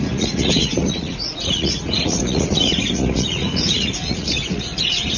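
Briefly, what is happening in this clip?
A flock of caged budgerigars chattering: a constant stream of short, high chirps and warbles from many birds at once.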